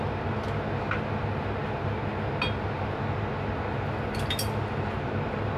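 A few light clinks of a spoon and glassware against a glass mug, the sharpest about half a second in and a double clink near the end, over a steady low hum.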